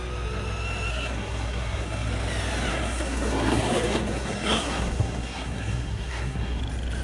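Brushless electric motor of a Laegendary Thunder 1/10-scale RC truck running on a 2S battery: a whine that rises and falls in pitch as the truck speeds up and slows, with tyre noise on asphalt swelling to its loudest about three and a half seconds in.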